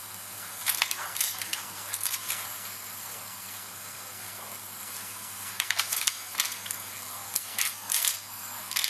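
Small sharp metallic clicks and taps of steel tweezers and tiny watch parts against a Seiko 7S26B movement in its holder during reassembly. They come in short clusters, about half a second in and again from about five and a half seconds in, over a steady room hiss.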